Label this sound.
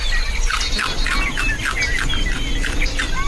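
bee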